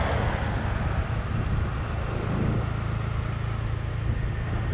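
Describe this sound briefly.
Steady engine and road rumble heard from a moving road vehicle, with wind on the microphone, swelling louder a few times.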